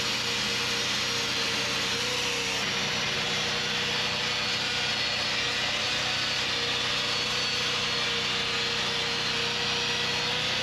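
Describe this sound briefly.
DeWalt angle grinder grinding on a semi-trailer's steel axle, a steady high whine over a loud grinding hiss, its pitch wavering slightly.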